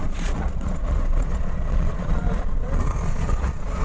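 A moving road vehicle's engine and road rumble, loud and steady, while driving on a badly broken road.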